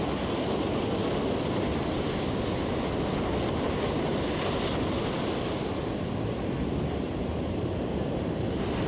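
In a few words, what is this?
ocean surf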